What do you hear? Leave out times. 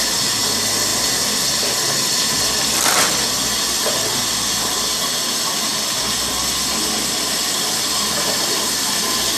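A steady hiss.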